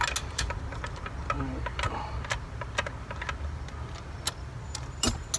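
Ratchet and socket working the cylinder-head bolts loose on a GM 2.0 L LNF engine: irregular metallic clicks and ticks, a few a second, the loudest about five seconds in, over a steady low hum.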